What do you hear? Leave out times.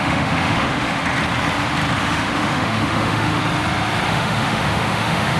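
Vervaet Beet Eater 617 self-propelled sugar beet harvester running steadily at work lifting beet, joined by a John Deere tractor alongside in the first part.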